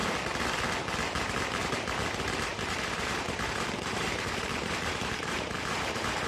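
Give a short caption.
Firecrackers going off in a loud, dense, unbroken crackle of rapid bangs.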